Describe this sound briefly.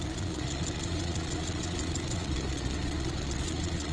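1914 Ford Model T Touring's four-cylinder flathead engine idling steadily on a set of freshly tested coils, which are firing properly.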